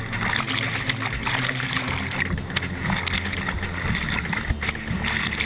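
Rushing white water splashing around a slalom kayak as it runs the course, heard from a camera on the boat.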